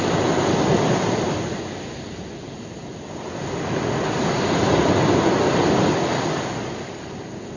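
Ocean surf washing onto the shore in two slow swells, one about a second in and a stronger one around five seconds in, each fading away.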